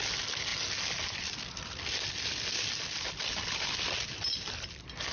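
Bubble wrap and plastic packaging crinkling and rustling as hands unwrap small parts, with a few sharper crackles.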